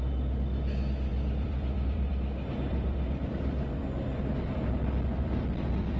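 Norfolk Southern diesel-electric locomotives passing close by, among them a GE ES44AC with its V12 four-stroke diesel. Their engines make a steady low drone over the noise of the wheels rolling on the rails.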